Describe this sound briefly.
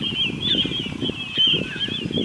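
A flock of birds calling all at once: a dense, unbroken high chatter of short chirps, with rougher, lower calls coming in irregular bursts beneath it.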